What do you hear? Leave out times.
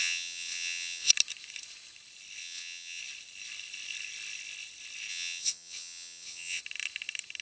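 Kitchen knife blade stroked along a 3000-grit diamond sharpening stone: a faint, steady scraping hiss that swells and fades with the passes.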